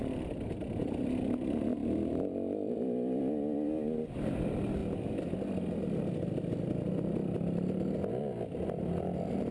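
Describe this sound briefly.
Dirt bike engine running under load while being ridden, its pitch rising and falling again and again as the throttle is opened and closed.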